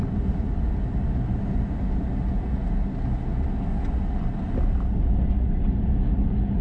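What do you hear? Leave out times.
A car driving, with steady engine and road rumble; the low engine note shifts in pitch a few times.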